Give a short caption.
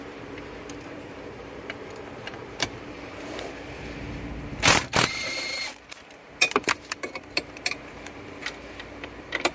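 Hand tools working on the steering column's mounting bolts: a ratchet and long socket extension clicking, knocking and clattering against the metal brackets. There are several louder metal clanks, two with a short ringing tone.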